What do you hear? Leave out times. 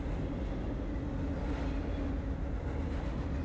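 Autorack freight cars rolling past at speed: a loud, steady rumble and clatter of steel wheels on the rails, with a steady hum over it.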